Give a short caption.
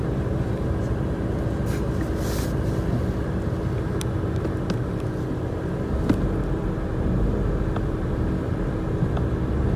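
Car heard from inside the cabin while driving.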